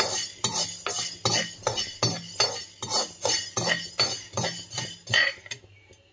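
Steel spoon stirring black peppercorns dry-roasting in a coated kadai: rhythmic scraping and rattling strokes, about two or three a second, that stop near the end.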